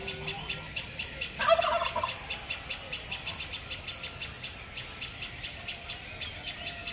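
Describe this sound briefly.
Domestic fowl calling at dawn.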